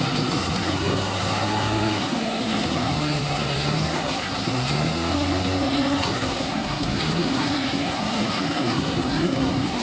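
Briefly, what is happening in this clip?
John Deere 848H skidder's diesel engine under load, its pitch rising and falling again and again as the throttle is worked.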